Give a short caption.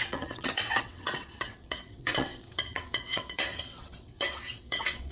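Metal spoon clanking and scraping against a stainless-steel pot and a glass baking dish as saucy pasta is spooned from one into the other.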